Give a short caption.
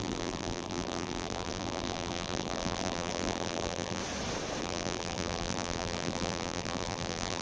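Waterfall.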